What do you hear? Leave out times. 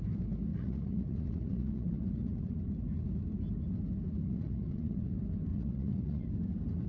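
Cabin noise of a Boeing 737-900ER on its takeoff roll: the CFM56 turbofan engines at high power with the rumble of the wheels on the runway, heard inside the cabin as a steady, loud, deep noise.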